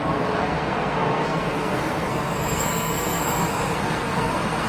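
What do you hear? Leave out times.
Bombardier C951 train heard from inside the car: a steady running rumble.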